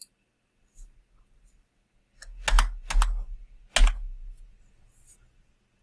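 Computer keyboard keystrokes: a few faint clicks, then three louder key presses about two and a half and three and a half seconds in, each with a dull thud.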